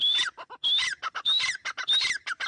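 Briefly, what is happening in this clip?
Grey francolin calling.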